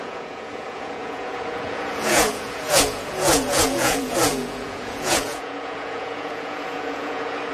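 A field of NASCAR Xfinity Series stock cars racing. Their V8 engines drone steadily, then a pack of about six cars passes close by in quick succession between about one and a half and five seconds in, each engine note dropping in pitch as it goes past.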